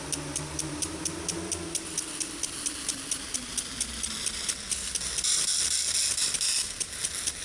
Paris, FR, Parc des Buttes-Chaumont - Lawn sprinkler
Parc de Buttes-Chaumont, lawn sprinkler - TASCAM DR-2d, internal mics